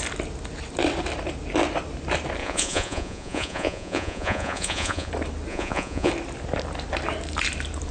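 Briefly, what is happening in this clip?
A person slurping and chewing instant noodles eaten with chopsticks, heard as a steady stream of short mouth clicks and smacks.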